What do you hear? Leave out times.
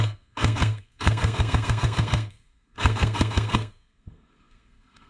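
Electric airsoft rifle (AEG) firing four full-auto bursts, its gearbox motor whirring under a rapid run of shots.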